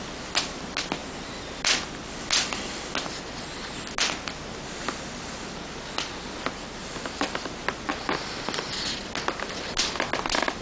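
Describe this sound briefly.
Open wood fire crackling.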